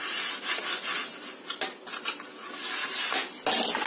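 A small wooden ruler rubbed back and forth along taped card edges, pressing the tape firmly down: a series of dry scraping strokes, with a sharp knock near the end.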